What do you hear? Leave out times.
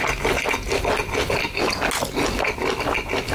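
Close-miked chewing of chewy jokbal (braised pig's trotter), with rapid wet, sticky mouth clicks and smacks.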